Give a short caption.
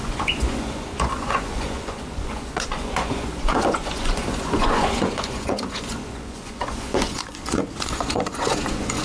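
A metal spoon clinking and scraping against a plastic container, a string of sharp taps while Jello is stirred.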